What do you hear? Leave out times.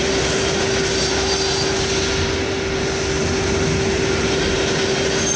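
Masterwood panel saw running: a steady machine hum with one constant tone and a rushing of air, broken by a few sharp clicks and knocks as it works.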